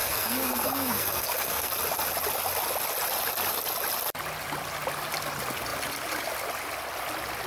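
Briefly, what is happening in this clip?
Shallow river running over stones, a steady rush of water.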